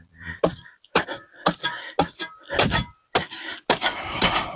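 Long-handled shovel blade chopping repeatedly into a thuja's compacted root ball and clay soil, about ten sharp strikes at roughly half-second intervals. The clay is being broken up to loosen the compacted roots before planting.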